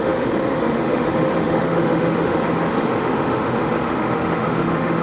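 Case IH Puma tractor's diesel engine idling steadily.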